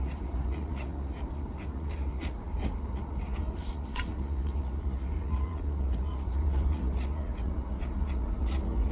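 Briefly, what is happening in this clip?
Pen writing on paper: a run of short, scratchy strokes as characters are written.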